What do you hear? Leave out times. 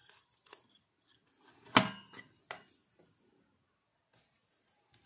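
Sharp snips and clicks of wire cutters trimming component leads, with metallic clinks and knocks as the aluminium heatsink assembly is handled.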